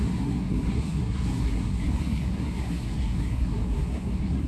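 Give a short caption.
Steady low rumble of a car driving on a wet road in rain, engine and tyre noise heard from inside the cabin.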